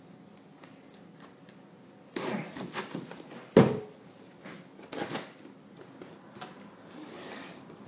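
Packaging being handled and opened by hand: a few irregular bursts of rustling and scraping, a sharp knock a little past the middle that is the loudest sound, and a short click a few seconds later.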